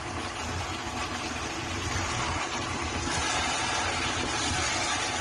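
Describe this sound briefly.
Steady motor hum.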